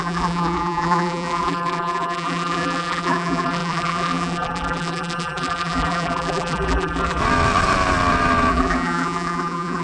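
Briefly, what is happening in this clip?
2017 Aprilia Tuono V4 1100 Factory's V4 engine on full track pace, with an SC Project CR-T exhaust. The revs climb in steps through quick upshifts down the straights and drop with downshifts into the corners, over and over. Wind rushes on the microphone underneath.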